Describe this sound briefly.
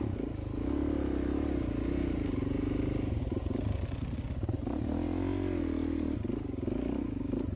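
Suzuki DR 400 dual-sport motorcycle's single-cylinder engine running under way, its revs rising and falling continually as the throttle is worked.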